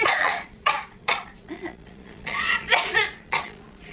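A young woman's pained reaction to hot sauce burning her lips: short breathy hisses and sharp breaths, cough-like bursts, and strained wordless vocal sounds.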